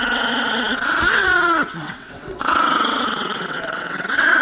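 Chihuahua growling in long drawn-out growls, with a louder rising-and-falling snarl about a second in, a brief pause, then another long growl. It is guarding the pasta box it holds in its mouth.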